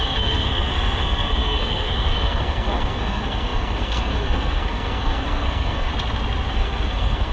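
Motorcycle engine idling steadily in stopped traffic, the Hero XPulse 200's single-cylinder engine ticking over. A thin high steady tone sounds for about two and a half seconds near the start.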